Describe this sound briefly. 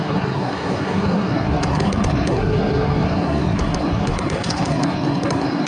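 Typing on an ASUS Vivobook laptop keyboard: scattered, irregular key clicks.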